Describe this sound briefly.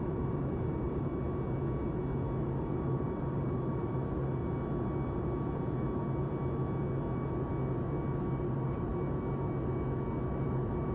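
Boeing 737 MAX 8 cabin noise in flight, heard from a window seat: a steady rush of engine and airflow noise from its CFM LEAP-1B engines, with a low hum underneath and a couple of thin, steady whining tones above it.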